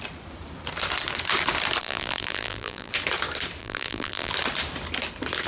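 Plastic food wrapper crinkling as it is handled, a dense crackle that starts about a second in.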